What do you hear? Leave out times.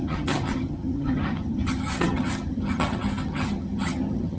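Paintbrush strokes on canvas.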